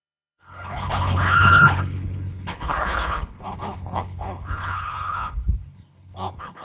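Domestic geese honking: starting just under half a second in, a long loud call, then a string of shorter honks, another drawn-out call and a few quick honks near the end, over a low steady hum.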